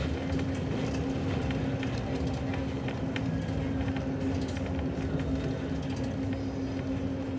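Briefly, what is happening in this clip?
Inside a city bus on the move: a steady drivetrain hum over road rumble.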